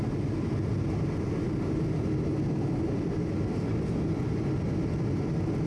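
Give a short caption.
Cabin noise of a Boeing 777-200ER on approach, heard inside the cabin beside the engine: the GE90 turbofans and rushing air make a steady loud rush with a low drone that does not change.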